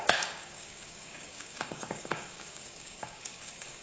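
A spatula scraping and tapping in a steel kadai, a few sharp clicks, as grated coconut roasts in ghee, over a faint steady sizzle of frying.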